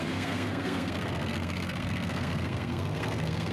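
Engines of several demolition derby cars running and revving together, a loud, steady, overlapping engine noise.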